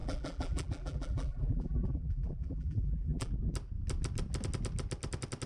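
Planet Eclipse Etha paintball marker firing fast strings of shots, about ten a second, broken in the middle by a pause and two single shots. Wind buffets the microphone throughout.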